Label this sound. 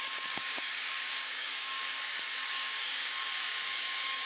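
CNC router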